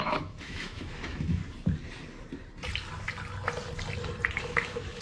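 Gasoline poured from a plastic gas can through a funnel into a small plastic bottle, trickling, with a few light knocks of plastic.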